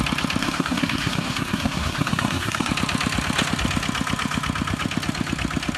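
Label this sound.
tractor engine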